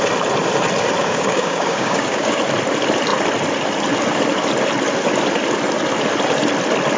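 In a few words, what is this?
river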